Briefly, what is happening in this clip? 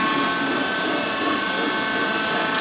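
Worm screen centrifuge running at speed, driven by an electric motor through a set of V-belts: a steady machine hum with a high whine made of several steady tones. It is on its test run after its worn rear main bearing locating diameter was sleeved and re-machined.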